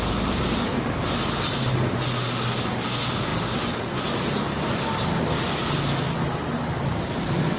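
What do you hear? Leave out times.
Aerosol insect spray can hissing in a series of bursts.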